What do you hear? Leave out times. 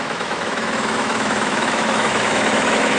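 Miniature railway train passing close by: the small locomotive's engine runs steadily over the noise of the wheels on the rails.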